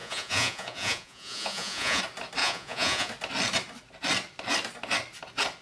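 Hand gouge cutting a woodcut block: quick, irregular scraping strokes, a few a second, as the blade plows out wood chips, with one longer cut about one and a half seconds in.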